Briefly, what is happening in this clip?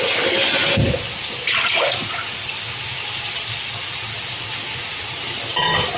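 Kitchen work over a faint, steady sizzle from a frying pan on a gas burner.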